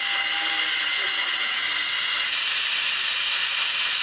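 MAPP gas hand torch burning with a steady hiss, its flame held on the small end of a steel connecting rod to heat it until the heat-pressed wrist pin can be pressed out.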